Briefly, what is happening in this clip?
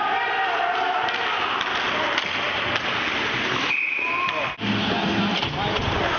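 Ice hockey rink during play: spectators' voices over the scrape of skates on the ice and the clacks of sticks and puck.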